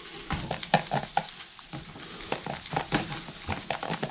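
Salt pouring from a canister's spout onto raw deer backstrap on a tray, with hands working it into the meat: a light, irregular patter of small taps and rubbing.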